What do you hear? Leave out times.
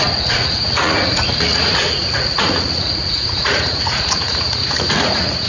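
Steady high-pitched insect trill, with scattered soft rustles and footsteps.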